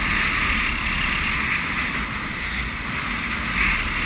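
Wind buffeting a helmet-mounted camera's microphone on a galloping racehorse's rider: a steady rushing noise over a low rumble.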